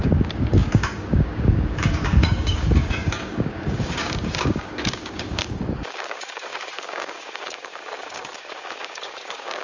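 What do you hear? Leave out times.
Handling sounds from unpacking a rack.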